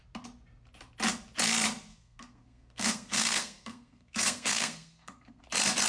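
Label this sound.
power tool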